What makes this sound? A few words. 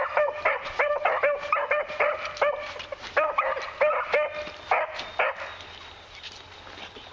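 beagle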